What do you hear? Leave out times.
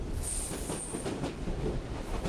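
Odakyu 3000 series electric commuter train passing close by, a steady low rumble with wheels clicking over the rail joints. Brief high wheel squeals come several times as it goes by.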